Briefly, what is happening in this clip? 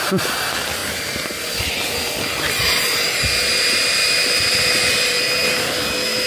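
Small battery-powered air pump whirring steadily as it inflates a sleeping mat through the mat's valve, its pitch creeping slowly upward.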